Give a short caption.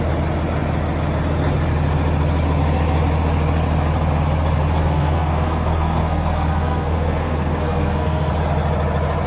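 Peterbilt semi truck's diesel engine idling steadily.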